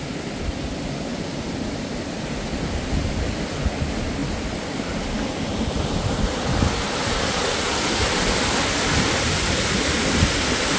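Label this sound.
waterfall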